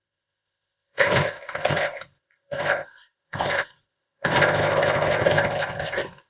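Industrial sewing machine stitching vinyl with welt cord: four short bursts of stitching, then a longer steady run of about two seconds with the rapid, even clatter of the needle.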